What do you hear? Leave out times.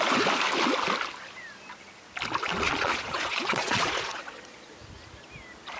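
Hooked carp splashing at the lake surface in bursts as it is played in close and brought toward the landing net.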